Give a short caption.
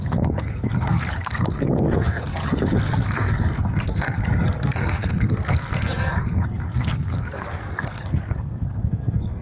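Water splashing and sloshing right at a phone's microphone held at the surface by a swimmer, with irregular splashes from the swimming strokes and wind rumble on the microphone.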